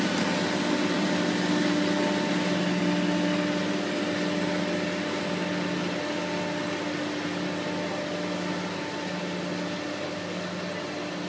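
Johnson tomato harvester running in the field, its engine and conveyors making a steady mechanical hum with a low tone that pulses about once a second. It grows slowly fainter as the machine moves off.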